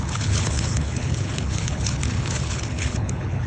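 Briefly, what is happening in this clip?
Dry dead cyclamen leaves crackling and rustling as they are picked off the plants by hand, a scatter of small crisp clicks over a steady low background rumble.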